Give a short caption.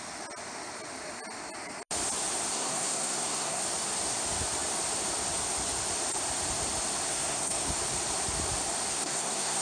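Waterfall pouring over a rock ledge into a pool, a steady rush of falling water.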